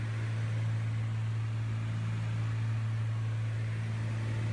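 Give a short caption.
Steady cabin drone of a Cessna 310's two six-cylinder piston engines and propellers in cruise.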